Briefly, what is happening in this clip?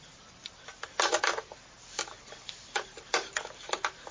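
Sharp plastic clicks and rattles of a radio-control transmitter being handled while AA batteries are fitted into its battery compartment.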